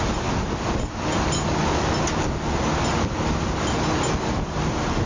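Loud, steady roar of running machinery, with no clear rhythm or pitch.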